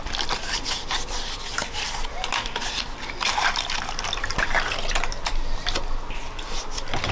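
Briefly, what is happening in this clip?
Hands working a wet food mixture.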